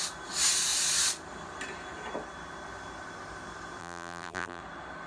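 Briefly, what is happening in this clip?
CNC lathe running with a steady machine hum while its tailstock center advances to support the bronze part.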